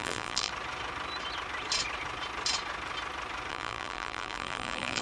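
Tractor engine idling steadily with a knocking beat, with a few light clicks as the toy trailer's drawbar is hooked onto the hitch pin.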